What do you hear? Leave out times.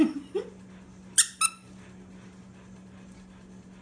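Squeaker inside a green plush dog toy being squeezed.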